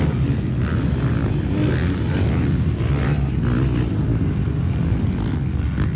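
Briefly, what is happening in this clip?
Several motocross bikes running on a dirt track, their engines revving up and down as the riders accelerate and back off.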